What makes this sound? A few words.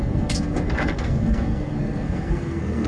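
starter motor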